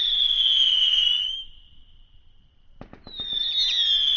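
Firework screamers: two long shrill whistles, each starting with a few sharp crackles and sliding slowly down in pitch. The first fades out about one and a half to two and a half seconds in, and the second starts just after, about two and a half seconds in.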